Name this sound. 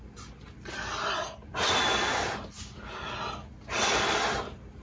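breathing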